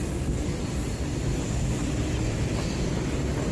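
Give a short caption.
Road traffic on a city street, picked up by a smartphone's microphone.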